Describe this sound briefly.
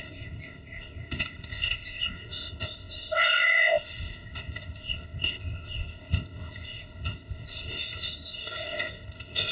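Tabby kitten meowing.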